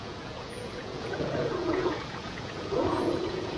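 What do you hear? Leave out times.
Shallow stream rushing over rocks close to the microphone.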